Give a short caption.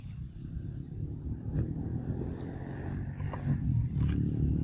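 Scattered faint clicks and rustles.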